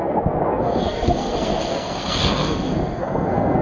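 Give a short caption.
Water sloshing, gurgling and splashing against a surfboard at water level as a surfer paddles by hand.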